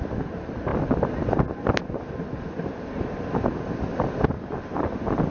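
Electric tram running along its rails, heard from aboard: a steady rumble full of knocks and rattles from the wheels and car body, with one sharp click about one and a half seconds in.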